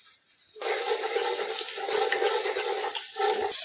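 Hot oil in a nonstick pot sizzling as whole spices are tipped in, a tempering of cumin seeds, cardamom, cloves, cinnamon and black peppercorns. The sizzle starts about a second in, dips briefly, then flares louder at the end.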